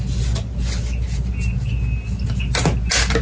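Light clicks and taps from hands handling things on a tabletop, with two sharper clicks a little past two and a half seconds in, the second the loudest; a low steady room hum underneath.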